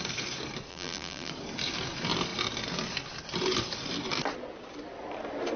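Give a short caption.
A 1960s Moulinette hand-cranked food mincer being turned, its blades cutting and crushing pieces of red pepper.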